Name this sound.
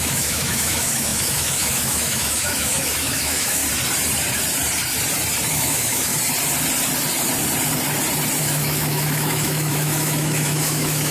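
race engine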